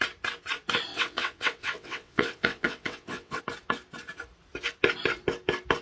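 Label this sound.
stick scraping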